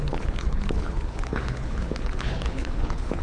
Stari trg, Ljubljana - raindrops on umbrella, walking downtown streets in Ljubljana
Ljubljana, Slovenia, 4 March 2015, ~18:00